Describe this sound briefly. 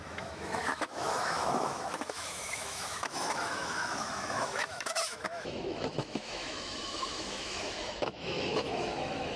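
Skateboard's urethane wheels rolling and carving on the concrete of a skatepark bowl, a continuous rolling noise that swells and fades as the board moves through the transitions. Sharp clacks and knocks of the board's impacts break in many times.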